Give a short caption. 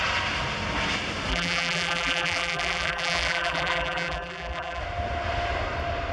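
Boeing 777's two turbofan engines at takeoff power during the takeoff roll. The jet noise grows louder as the airliner rolls past. A whine near the top drops in pitch as it goes by.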